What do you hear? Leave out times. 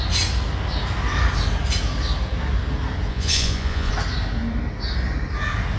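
Birds calling.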